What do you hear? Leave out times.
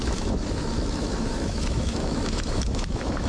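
Wind rushing over an action camera's microphone as a Scott Ransom mountain bike descends a dirt trail, with tyre noise and the bike rattling in many short knocks.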